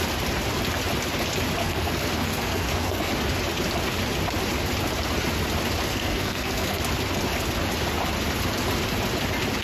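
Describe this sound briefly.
Steady heavy rain, with many single drops striking close by.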